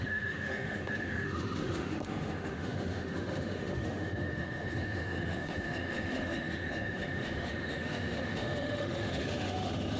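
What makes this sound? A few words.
vehicle engine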